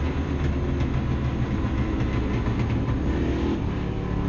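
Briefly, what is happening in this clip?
1959 Ford Thunderbird race car's V8 engine heard from inside the cabin, running hard and climbing in pitch through the revs.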